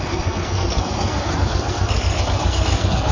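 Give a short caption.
GMC General fuel truck's diesel engine idling cold, a steady low rumble, with the PTO engaged to drive the fuel pump.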